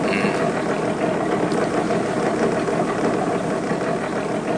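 Boat engine running steadily in gear, pushing the boat forward.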